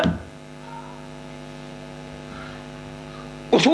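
Steady electrical mains hum from the microphone and amplification chain: a constant buzz with many even overtones, laid bare in a gap in a man's speech. His words end just after the start and resume near the end.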